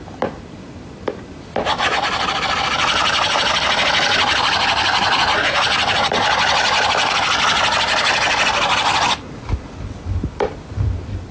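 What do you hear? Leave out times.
Stylus tip scrubbed rapidly back and forth on an iPad's glass screen to erase strokes.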